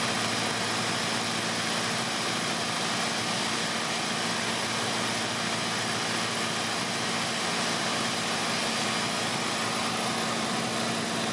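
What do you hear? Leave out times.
Light aircraft's engine and propeller droning steadily, heard from inside the cockpit on approach, with an even rushing cabin noise underneath.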